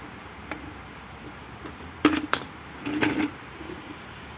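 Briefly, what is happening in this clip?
Dirty water sloshing back and forth in the plastic collection tank of a Krisbow wet-and-dry vacuum cleaner.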